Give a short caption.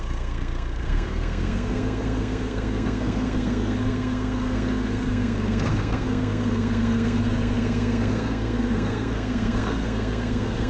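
Caterpillar backhoe loader's diesel engine idling.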